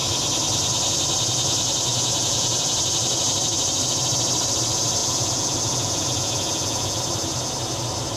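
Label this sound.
insects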